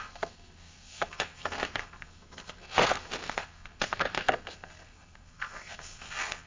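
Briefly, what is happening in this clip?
Irregular scraping and knocking as a chimney inspection camera is fed down a metal wood-stove flue, its head and cable rubbing and bumping against the sooted pipe walls. The scrapes come in uneven bursts.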